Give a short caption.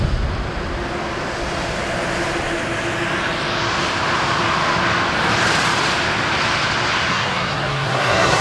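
A column of cars and farm tractors driving slowly past close by.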